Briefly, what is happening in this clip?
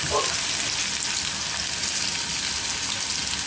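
Thinly sliced onions sizzling steadily as they fry in hot ghee in a kadai.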